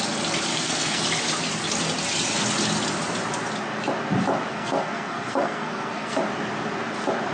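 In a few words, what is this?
water tap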